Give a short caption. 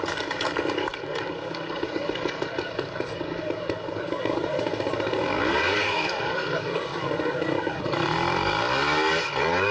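Beta two-stroke trials motorcycle engine ticking over with repeated throttle blips.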